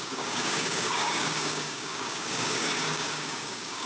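Concept2 rowing machine's air flywheel whooshing faintly, swelling twice with two drive strokes at an easy, steady pace.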